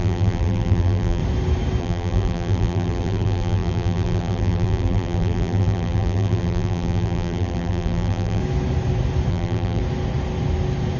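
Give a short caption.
Boeing 777 freighter's twin GE90 turbofan engines at low taxi power as the jet rolls past: a steady whine over a low rumble.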